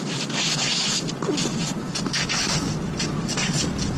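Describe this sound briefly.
Tennis rally.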